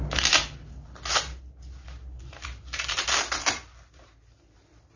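Posture corrector's black waist strap being pulled open and readjusted by hand: three scratchy, tearing bursts, the longest about three seconds in.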